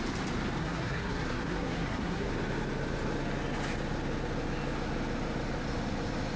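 Mercedes-Benz C220's four-cylinder diesel engine idling steadily in Park, heard from inside the cabin as an even low hum.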